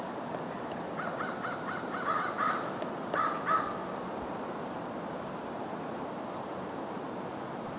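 Pileated woodpecker calling: a quick run of six short notes, about three a second, then two more after a brief pause.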